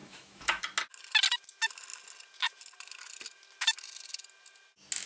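Clicks and small rattles of an aluminium RAID drive enclosure being handled as one of its door panels is worked off, with a handful of sharp clicks spread through.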